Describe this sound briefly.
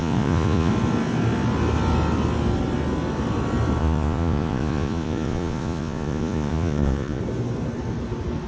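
Trane IntelliPak rooftop unit running with its compressors and condenser fans forced on in service test mode: a steady drone of fan air with a low hum underneath.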